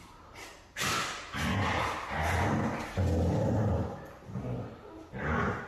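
Dogs growling in rough play as an adult Siberian husky wrestles a puppy: a run of about six low growls, each half a second to a second long, beginning about half a second in.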